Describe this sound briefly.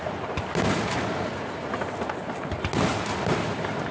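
Aerial fireworks shells bursting.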